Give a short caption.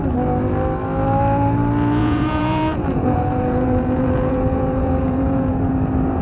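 Tuned first-generation Audi R8's 5.2-litre V10, through a Quicksilver Supersport exhaust, heard from inside the cabin under hard track driving.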